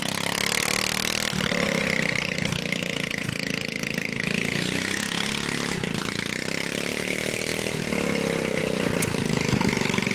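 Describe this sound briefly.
Racing lawn mower's 13.5 hp Briggs & Stratton engine running hard, its pitch rising and falling as it accelerates and backs off through turns.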